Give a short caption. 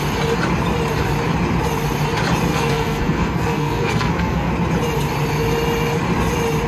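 Roll-off truck's diesel engine running steadily, with a slightly wavering whine and occasional short clanks.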